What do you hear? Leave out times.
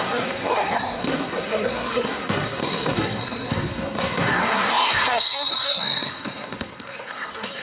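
Gym basketball game sounds: crowd and bench voices and shouts, short sneaker squeaks on the hardwood and a ball bouncing.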